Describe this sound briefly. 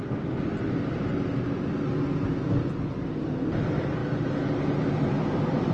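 Car engine and road noise heard from inside the cab while driving on a paved road.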